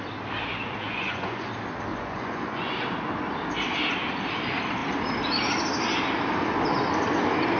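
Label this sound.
birds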